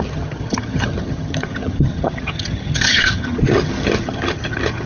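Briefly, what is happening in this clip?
Close-up eating sounds of a person eating moong dal and rice by hand: wet chewing and mouth noises as handfuls are eaten, with fingers squishing the rice and dal on the plate. Many small clicks are spread throughout, with five or six louder bursts.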